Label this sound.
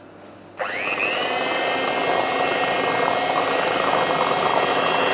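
hand mixer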